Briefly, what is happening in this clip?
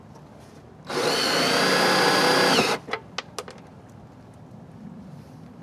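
Cordless drill driver driving self-tapping sheet metal screws into a deer feeder's feed plate.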